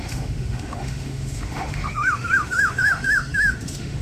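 An animal calling: a quick run of about six short, rising pitched notes about two seconds in, over a steady low hum.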